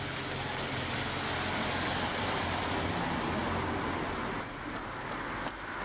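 Road traffic: a car's tyre-and-engine rush swelling as it passes, then breaking off abruptly about four and a half seconds in, with weaker road noise after.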